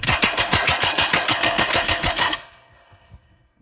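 M3 "grease gun" .45-calibre submachine gun firing one full-auto burst of evenly spaced shots at its slow rate of fire, about eight rounds a second for a little over two seconds. The shots echo briefly after the burst stops.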